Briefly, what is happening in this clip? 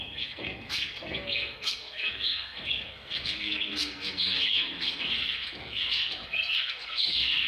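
Budgerigars chattering and chirping rapidly without a break.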